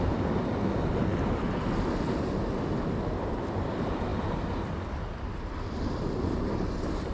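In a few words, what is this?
sea waves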